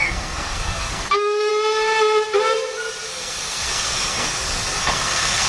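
Steam locomotive whistle blown about a second in: one long note and then a short second note. Afterwards an even hiss of escaping steam builds steadily louder.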